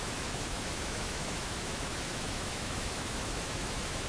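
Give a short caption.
Steady pink noise, a soft even static like a radio not tuned to a station, holding the same level throughout.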